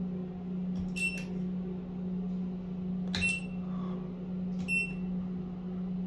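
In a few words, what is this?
elevator buttons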